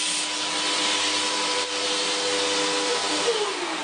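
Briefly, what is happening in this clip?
Vacuum cleaner with a narrow crevice nozzle running steadily, sucking debris off model railway track.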